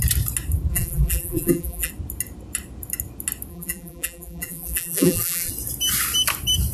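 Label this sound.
car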